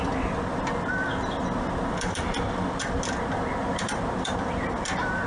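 A steel pry tool working against an engine flexplate's ring-gear teeth from under a van, giving a scattered series of sharp metallic clicks from about two seconds in.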